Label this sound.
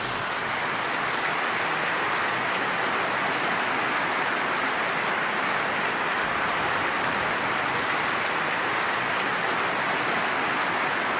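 applause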